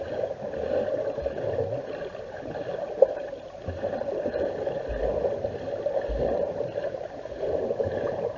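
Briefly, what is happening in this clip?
Muffled underwater sound picked up by a submerged camera: a steady, wavering wash of water noise with occasional soft low thumps.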